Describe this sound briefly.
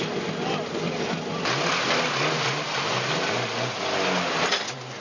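Recovery tractor's engine running as it tows a wrecked banger stock car, amid steady engine and crowd noise, with indistinct voices.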